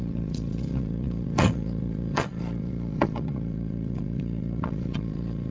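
Vehicle engine idling steadily with a low hum. Two sharp knocks come about one and a half and two and a half seconds in, with a few fainter clicks later.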